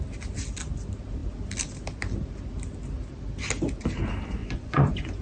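Scissors making faint, small snips through a tiny piece of patterned paper, with one louder knock about five seconds in.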